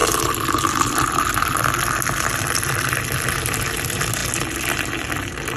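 A thin stream of hot milk poured from a height into a mug of coffee powder, splashing and frothing steadily as it fills. The sound softens slightly as the foam builds up.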